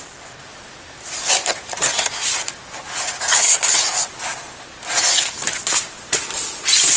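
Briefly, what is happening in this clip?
Paper pages of a large paperback colouring book being turned and handled: a string of irregular paper swishes and rustles with small crinkles and clicks, several of them louder page flips, separated by quiet pauses.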